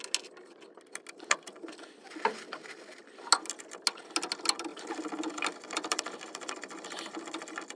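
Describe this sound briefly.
Hand ratchet wrench clicking in short runs, with sharp metal clinks, as a starter mounting bolt is run in and tightened.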